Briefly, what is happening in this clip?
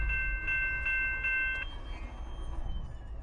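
Norfolk Southern freight train's diesel locomotive horn sounding two blasts.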